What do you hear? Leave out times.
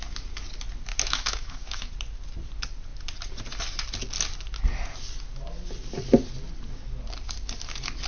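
Foil wrapper of a Pokémon Shining Fates booster pack crinkling and tearing as the pack is opened by hand, in irregular crackles throughout.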